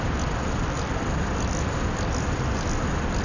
Au bord de la route du Nant Fourchu dans un pré près du Chéran. criquets mélodieux quelques oiseaux .
France métropolitaine, France, 30 June, 17:30